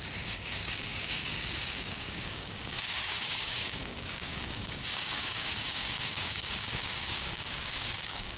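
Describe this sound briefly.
Ground lamb sizzling on a hot cast-iron grill pan as the patty is smashed flat with a drinking glass and left to sear.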